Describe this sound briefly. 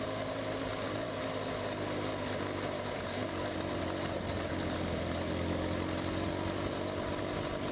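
Jr sprint car engine heard from on board, running under race load on a dirt oval. Its pitch rises and falls gently in slow waves through the corners and straights, over a steady rush of noise.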